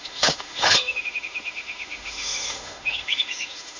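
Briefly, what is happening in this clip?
Small birds chirping and twittering without a break.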